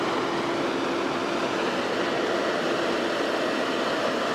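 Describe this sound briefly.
Heavy diesel tow-truck engine running with a steady rumble.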